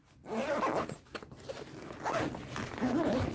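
Metal zipper on a fabric diaper-bag backpack being pulled shut, rasping in several short pulls about a second apart.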